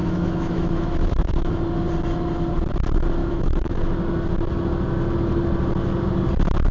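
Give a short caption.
Mercedes-Benz Citaro G C2 articulated city bus idling while standing still: a loud, steady low engine rumble, with steady humming tones that come and go over it.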